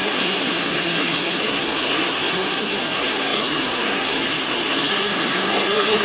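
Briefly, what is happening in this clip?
iRobot Roomba i7+ robot vacuum running on a hardwood floor: a steady motor whine with the hum of its suction and brushes.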